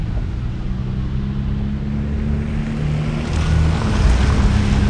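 Car driving on a rain-soaked road: a steady low engine and road hum with wind buffeting the microphone, and the hiss of tyres on wet pavement that swells about three and a half seconds in.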